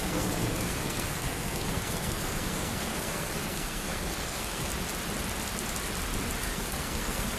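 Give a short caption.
Steady rain falling on pavement and rooftops.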